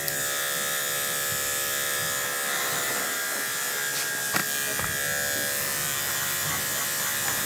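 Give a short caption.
Andis five-speed electric dog clipper with a guard comb running steadily, buzzing as it cuts the dog's hair behind the neck, with a couple of brief clicks along the way.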